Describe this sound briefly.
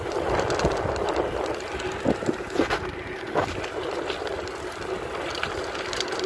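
Riding noise from a moving bicycle.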